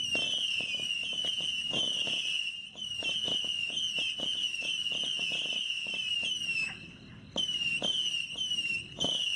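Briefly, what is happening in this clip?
Myth And Mayhem firework barrage firing a rapid, near-continuous volley of whistling shots: a shrill whistle made of many short falling strokes, with sharp pops through it, breaking off briefly a few times.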